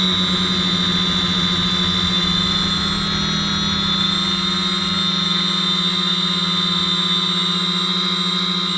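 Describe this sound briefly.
Quadcopter's electric motors and propellers running with a steady hum and a thin high whine, picked up by the action camera mounted on the craft.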